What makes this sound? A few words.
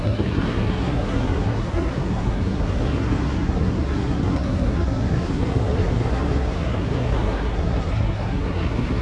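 wind noise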